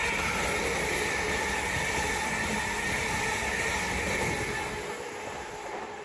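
Class 745 Stadler FLIRT electric multiple unit passing through the station at speed without stopping. The wheel-on-rail noise fades steadily as the train draws away.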